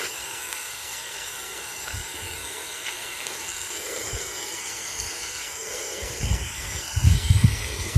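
Pyrotechnic smoke stick burning with a steady hiss as it pours out white smoke. Low rumbling bumps come in over the hiss about six seconds in.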